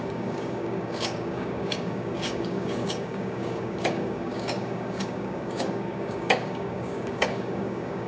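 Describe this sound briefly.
Small carving knife paring chips from a white cedar decoy body.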